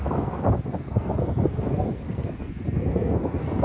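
Wind buffeting the microphone: an uneven, gusty rumble with crackles.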